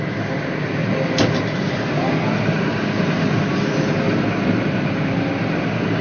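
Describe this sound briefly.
Vehicle running steadily, heard from inside the cab.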